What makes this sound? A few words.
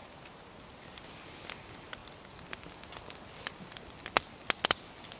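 campfire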